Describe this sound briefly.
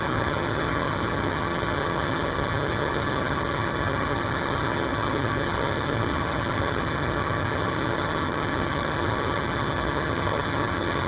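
Steady low electrical hum with a couple of faint higher steady tones over a background hiss; no distinct knocks or clicks stand out.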